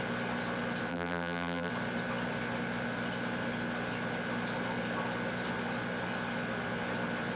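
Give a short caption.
Aquarium filter running steadily: a constant hum over the even trickle and bubble of moving water.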